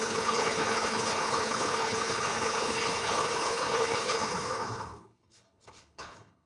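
A small electric motor appliance running loudly and steadily. It starts abruptly, dies away about four and a half seconds in, and is followed by a few light knocks.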